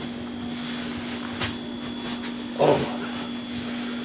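Steady hiss of television static with a constant low hum underneath, and a single sharp click about one and a half seconds in.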